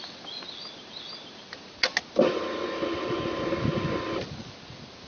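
Ignition switched on on a 2013 Honda CBR1000RR Fireblade: two sharp clicks about two seconds in, then the electric fuel pump whirs steadily for about two seconds as it primes before the start, and stops.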